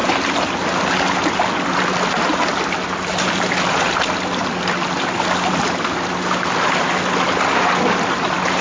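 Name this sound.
river water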